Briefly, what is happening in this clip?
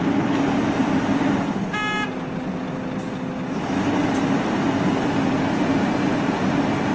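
Cat 320CL tracked excavator's diesel engine and hydraulics running steadily under load while loading a dump truck with frozen earth.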